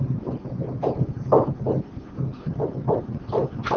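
Stylus tapping and scratching on a pen tablet as words are handwritten. It makes a series of short, irregular strokes over a low steady hum, with one sharper stroke near the end.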